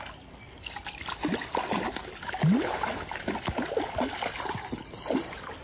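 A hooked brown trout splashing and thrashing at the river's surface as it is reeled in to the net, a run of irregular splashes after a brief lull just after the start.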